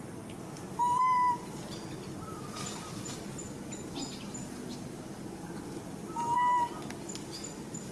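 Baby macaque giving two short, clear coo calls, one about half a second in and another about six seconds in, each lasting about half a second. A faint, rapid, high ticking runs in the background near the end.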